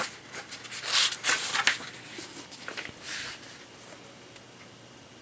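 A hardcover book being handled and opened: a sharp tap, then several bursts of paper rustling as the pages are turned to the signed page, stopping about three and a half seconds in.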